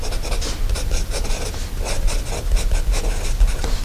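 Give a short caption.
Mechanical pencil writing on lined notebook paper: a continuous, irregular scratching of strokes and letters, with a faint steady low hum beneath.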